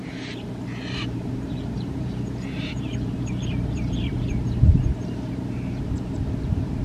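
Small tracked rice combine harvester's engine running steadily while it cuts rice, with short high bird calls over it in the first half and a brief low thump about four and a half seconds in.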